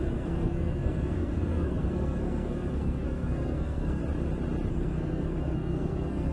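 Motorcycle engine running steadily, heard from the moving bike with wind noise on the microphone.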